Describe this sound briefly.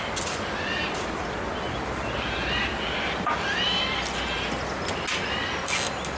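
Birds calling in open-air ambience, with a few short sharp knocks.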